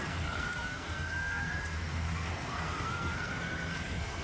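Steady low rumble of powerboat engines. Over it, a siren wails, its pitch rising slowly twice.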